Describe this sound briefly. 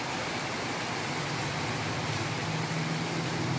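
Heavy rain falling steadily, a dense even hiss of rain on a concrete yard.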